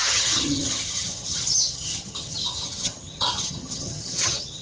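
Paper rustling as a blank sheet is handled and laid flat, with two light clicks in the second half. Faint bird chirps can be heard in the background.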